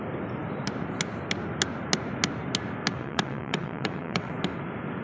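About a dozen sharp taps, roughly three a second, of a stone knocking on small rock oysters (sisi) crusted on a shoreline rock to crack their shells. They play over a steady rushing background noise.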